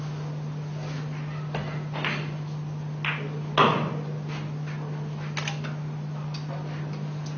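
Pool balls knocking against each other and the table's cushions as they roll after a shot: a handful of sharp clicks and knocks, the loudest just under four seconds in, over a steady low hum.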